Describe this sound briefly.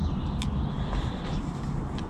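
Scattered light clicks and taps of hands working a vinyl wrap onto a car door handle.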